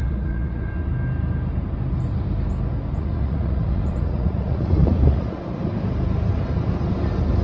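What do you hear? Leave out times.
Approaching freight train, the low rumble of its diesel locomotives building.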